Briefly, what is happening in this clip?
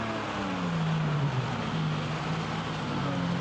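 Mercedes-Benz Unimog engine slowing.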